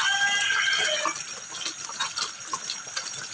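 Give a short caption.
Thick chocolate rice porridge simmering in an aluminium pan, with small irregular pops and spoon scrapes throughout.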